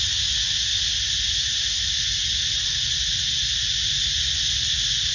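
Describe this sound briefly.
Steady, high-pitched chorus of insects, with a low rumble underneath.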